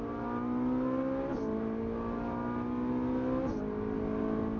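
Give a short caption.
Ferrari 458 Italia's naturally aspirated V8 pulling hard under acceleration, heard from inside the cabin.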